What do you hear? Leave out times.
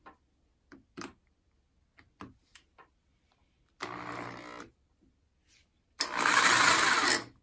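Two quick runs of sharp knocks.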